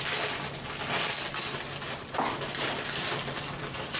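Small steel Allen wrenches (hex keys) clinking against each other as they are handled, a handful of sharp metallic clicks and taps.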